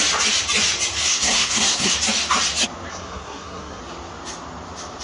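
Scrub pad rubbing back and forth over a soapy, wet windshield: rapid rhythmic scrubbing at about four strokes a second that stops about three seconds in.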